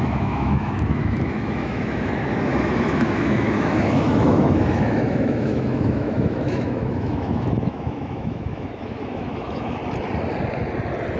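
Loud, steady roar of a passing motor vehicle, its tone slowly sweeping up and down.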